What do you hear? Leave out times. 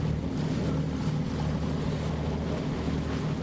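Motorboat engine running steadily, with wind and water noise over it.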